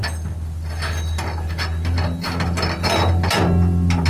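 A 5 mm Allen wrench unscrewing the steel bolt from a dryer drum's bearing: a run of small metal clicks and scrapes, with two louder knocks about three and three and a half seconds in, over a low steady hum.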